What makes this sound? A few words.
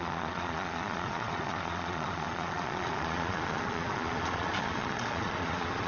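truck engine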